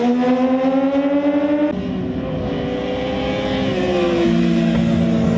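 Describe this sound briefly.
Racing sportbike engines at high revs, pitch climbing as they accelerate and dropping as they shut off for the corners, over and over. The pitch jumps abruptly several times as the sound passes from one bike to another.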